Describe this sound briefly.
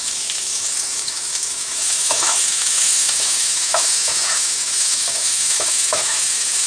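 Sliced mushrooms and bell peppers sizzling in a hot nonstick frying pan while a plastic spatula stirs them, with a few scrapes of the spatula against the pan.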